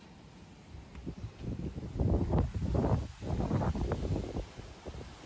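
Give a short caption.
Strong gusty wind buffeting the microphone.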